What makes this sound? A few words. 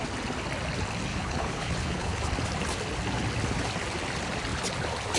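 river water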